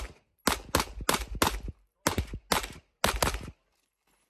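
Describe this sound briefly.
Rapid handgun fire in strings of several quick shots, with short pauses between strings, as a shooter engages targets during a timed practical shooting stage.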